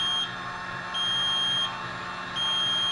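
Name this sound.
electric parking brake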